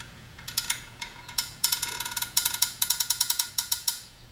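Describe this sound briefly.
Caulking gun being worked to push silicone caulk through a drinking-straw extension.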